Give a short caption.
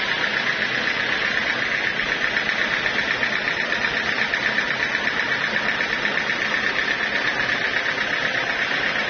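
Band sawmill running with its band blade cutting lengthwise through a large log: a steady, unbroken hissing whine of blade and machine.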